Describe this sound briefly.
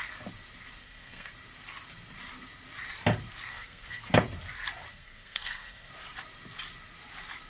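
A hand kneading raw minced beef mixture in a glass bowl: faint, irregular wet squishing and squelching.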